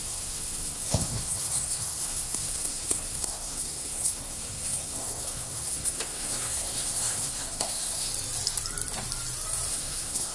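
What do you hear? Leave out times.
Ghee sizzling steadily under a stuffed pea paratha frying on a tawa, with a few sharp clicks along the way.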